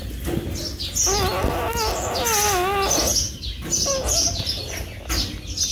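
Newborn puppies whining while they nurse: one long wavering whine about one and a half to two and a half seconds in, with shorter squeaks and whimpers around it.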